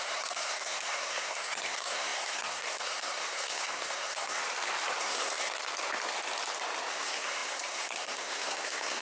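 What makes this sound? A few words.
river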